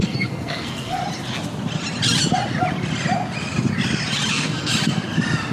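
A flock of wild parrots calling and chattering in a tree, many calls overlapping and growing denser about two seconds in. A couple of low bumps come at the very start.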